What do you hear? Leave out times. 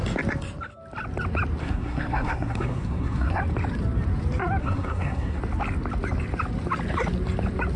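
Mallard ducks and other waterfowl calling with many short quacks and honks while they feed.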